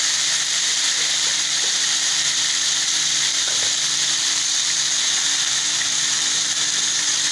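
Marinated chicken pieces sizzling in hot oil in a karahi: a loud, steady frying hiss, with a faint steady hum beneath it.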